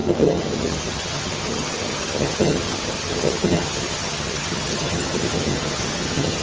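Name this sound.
rain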